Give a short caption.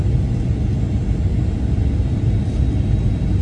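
Cabin noise inside a Boeing 737-900ER in flight: a steady, loud, low rumble of the engines and airflow that does not change, with a faint steady high whine above it.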